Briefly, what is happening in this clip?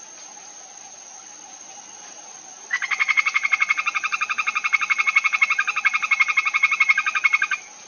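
Golden poison frogs (Phyllobates terribilis) giving their advertisement call.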